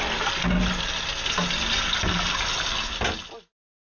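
Kitchen tap running into a stainless-steel sink as dishes are washed, with a few knocks of a dish against the sink, the loudest about half a second in. The sound cuts off suddenly shortly before the end.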